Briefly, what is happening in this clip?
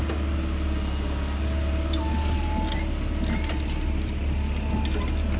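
Kobelco SK160 excavator running steadily while digging out a septic tank hole, its engine hum continuous. Its hydraulics whine on and off.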